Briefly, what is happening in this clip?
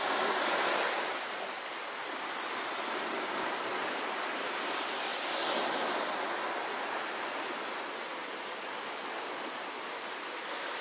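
Small ocean waves breaking and washing up a sandy beach.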